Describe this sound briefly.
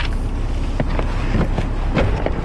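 A car engine idling with a steady low rumble, heard from inside the car, with scattered small knocks and rustling as someone climbs back into the seat.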